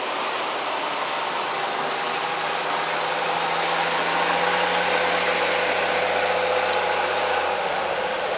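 Diesel engine of an NZLAV eight-wheeled armoured vehicle running under load as it drives up a beach, its steady engine note getting louder about halfway through.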